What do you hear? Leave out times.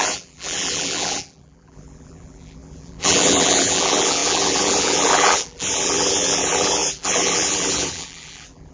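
Gravity-feed compressed-air spray gun spraying paint, its air hiss starting and stopping with each trigger pull.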